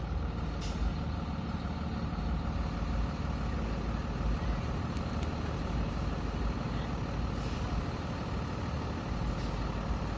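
Steady engine and road noise of a 2023 IC CE-series diesel school bus under way, heard from inside the cabin, swelling slightly near the end.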